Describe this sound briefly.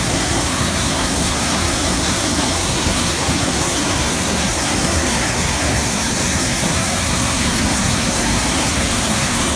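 Water pouring over a low concrete dam spillway into shallow rapids: a steady, unbroken rushing with no rise or fall.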